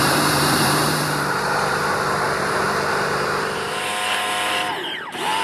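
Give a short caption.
Pressure washer running: its pump motor hums steadily under the loud hiss of the high-pressure water jet as it blasts grime and loose paint off the van's body panels.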